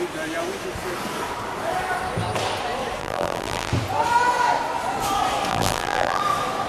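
Ice hockey play in an arena: sticks and puck knocking, with a few sharp knocks about two and a half, four and five and a half seconds in, over the echoing hall's background noise. Voices are calling out in the second half.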